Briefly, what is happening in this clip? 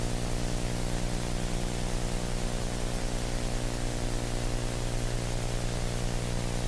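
Steady electrical hum and buzz with an even hiss of transfer noise, unchanging throughout, with no sound of the action.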